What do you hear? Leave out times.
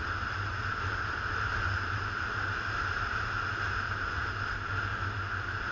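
Motorcycle riding along a road.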